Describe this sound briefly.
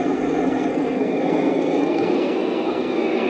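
1/14-scale RC truck running, a steady engine-like drone whose hum rises slowly in pitch.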